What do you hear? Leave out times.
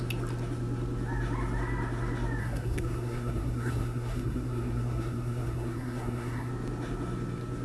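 A steady low hum throughout, with soft squishy sounds of a ripe banana being peeled and chewed.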